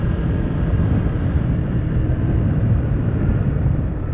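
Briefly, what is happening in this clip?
Honda CG 150 motorcycle's single-cylinder four-stroke engine running as it is ridden.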